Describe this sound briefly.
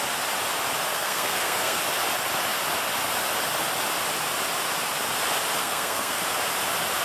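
Steady, loud rushing hiss of a running IS glass bottle-forming machine in production.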